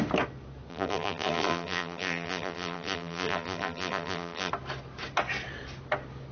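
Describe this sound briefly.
A hand screwdriver driving screws into the lid of a Hypertherm Powermax 45 plasma cutter's case: an irregular run of clicks and small metallic ticks.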